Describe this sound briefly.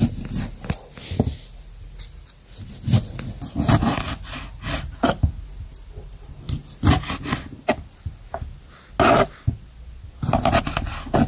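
Kitchen knife chopping and slicing vegetables on a wooden cutting board.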